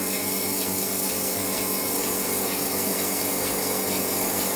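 Milking machine running: the steady hum of the vacuum pump with the pulsator ticking evenly, a little more than two ticks a second.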